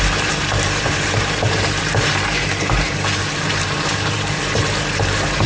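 Thick tomato pizza sauce sizzling in a frying pan while a wooden spoon stirs it, with light irregular taps and scrapes of the spoon against the pan. The sauce is being cooked down until its water is gone.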